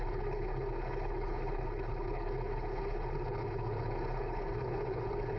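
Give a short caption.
Kart engine idling steadily at a standstill.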